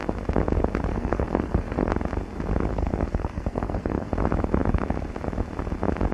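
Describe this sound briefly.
Surface noise of an old film soundtrack: a steady hiss thick with irregular crackles and clicks, with no distinct event standing out.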